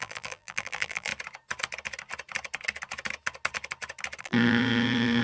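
Fast typing on a computer keyboard, a quick run of key clicks lasting about four and a half seconds. It is followed by a steady buzzing tone of about a second that stops abruptly.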